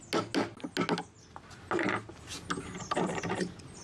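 Hand-tool work on wood: a few sharp knocks in the first second, then several rasping, ratchet-like strokes about every half second.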